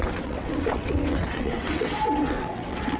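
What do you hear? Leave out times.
Pigeons cooing repeatedly in low, wavering calls, with faint children's voices underneath.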